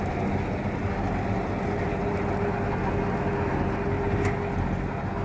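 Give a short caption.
John Deere 5202 tractor running steadily under load while driving a Shaktiman super seeder, whose rotor churns the soil: a dense, constant mechanical din with a steady hum.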